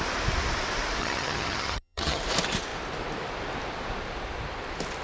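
Steady wash of small waves on a shingle beach, with some wind. It breaks off for an instant about two seconds in, then carries on a little quieter with a few faint rustles.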